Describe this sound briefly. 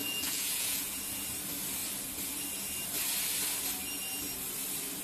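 CNC laser tube-cutting machine at work: a steady machine drone with repeated short bursts of hissing from the cutting head as it cuts a steel tube.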